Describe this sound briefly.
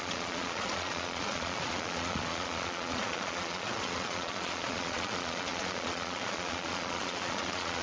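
Steady rain falling: an even hiss with a dense patter of fine drops, unchanging throughout.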